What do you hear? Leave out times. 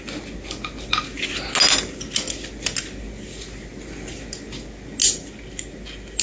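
Metal snap hooks clicking and clinking as they are clipped onto the metal rings of resistance-tube handles: scattered sharp clicks.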